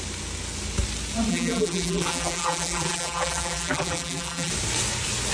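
Chopped onions, bell pepper and celery sizzling in a large aluminum pot as they sweat down, while a wooden spoon stirs and scrapes through them. The sizzle is steady, with scattered scrapes of the spoon.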